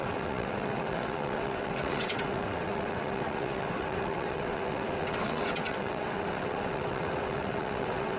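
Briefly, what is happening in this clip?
Steady cockpit noise of a Boeing 737 Classic full-flight simulator on final approach.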